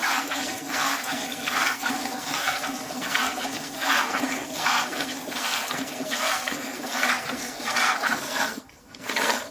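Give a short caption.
A cow being milked by hand.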